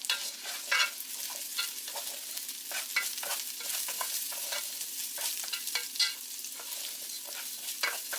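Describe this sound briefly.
Washed raw rice sizzling in a little hot oil in an aluminium pot while a wooden spoon stirs it, with frequent sharp scrapes and knocks of the spoon against the pot. The rice is being toasted in the oil before boiling water goes in.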